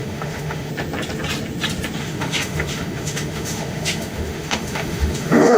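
Whippet puppies tussling on soft dog beds and blankets: faint rustling and scattered little scrabbles, then near the end a short, loud puppy vocalisation.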